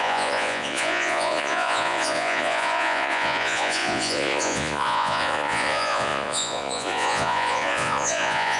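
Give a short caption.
Live high school basketball play in a gym: a ball bouncing on the hardwood court and sneakers on the floor, under a steady mix of spectators' and players' voices that echo in the large hall.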